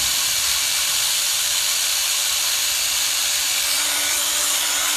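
Makita 9.6 V cordless driver drill running with no load, a steady motor whine with a slight shift in pitch about four seconds in.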